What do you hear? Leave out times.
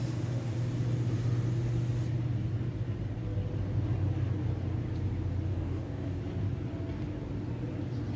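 A steady low mechanical hum with several constant pitches under a noisy wash, as from a running motor.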